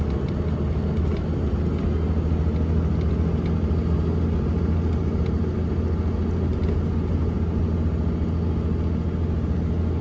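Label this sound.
bus engine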